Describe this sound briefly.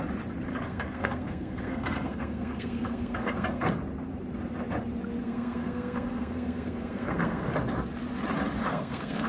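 Doosan crawler excavator's diesel engine running steadily under load, with rocks knocking, cracking and clattering as its bucket pries at and shifts large boulders.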